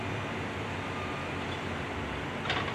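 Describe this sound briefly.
Diesel excavators running under load while a demolition attachment crunches and scrapes through the concrete and steel of a bridge deck.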